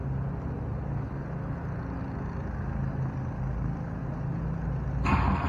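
Steady low hum of a running vehicle engine, with a sudden loud hiss breaking in about four and a half seconds in and carrying on.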